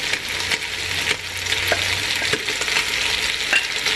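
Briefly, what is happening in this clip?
Ground meat frying in a large nonstick pot, with a steady sizzle as it is stirred with a silicone spatula.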